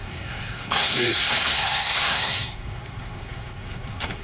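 Cordless electric screwdriver backing a screw out of the printer chassis: the motor winds up, runs for under two seconds, then winds down. A sharp click comes near the end.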